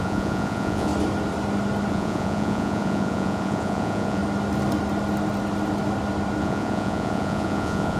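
Steady hum of a CNC wire-cut EDM machine running, with a constant low tone and a fainter higher one over an even whir.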